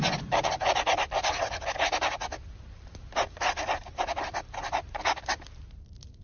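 A dog panting rapidly in quick short breaths, in two runs with a pause of about a second between them. A short chime-like tone comes in near the end.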